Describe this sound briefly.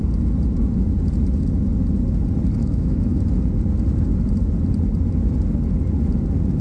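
Boeing 737 MAX cabin noise during takeoff, heard from a window seat over the wing: the CFM LEAP-1B engines at takeoff thrust with a steady deep rumble through the takeoff run and liftoff.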